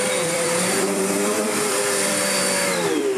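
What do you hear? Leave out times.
Hoover Enigma upright vacuum cleaner running on a rug, its steady hum and whine wavering slightly as it is pushed back and forth with the brush roll on the pile.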